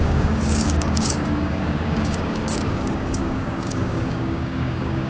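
Metal coins clinking and jingling as they are handled and counted out by hand, in a few short clusters over the first four seconds, over a low steady background rumble.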